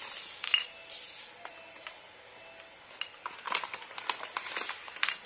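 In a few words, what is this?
slate pencils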